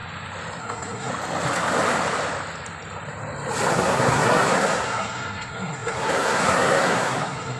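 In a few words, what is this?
ocean waves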